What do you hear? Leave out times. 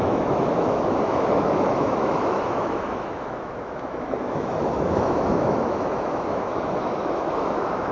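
Small surf waves breaking and washing up a sandy beach.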